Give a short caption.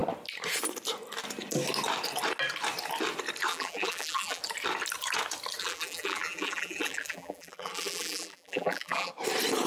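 Close-miked eating of spicy ramen noodles and chonggak radish kimchi: continuous wet chewing and mouth clicks with crunchy bites, and a couple of longer slurps.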